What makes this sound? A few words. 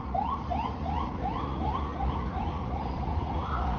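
siren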